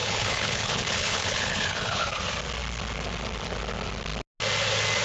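Case IH 8120 combine harvesting corn: its diesel engine and threshing machinery run as a loud, steady noise. The sound drops out completely for a moment about four seconds in.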